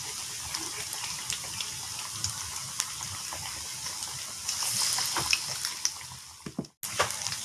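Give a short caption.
A spoon stirring thick, wet flour batter in a plastic bowl, with small wet clicks, over a steady hiss of oil sizzling in a frying pan.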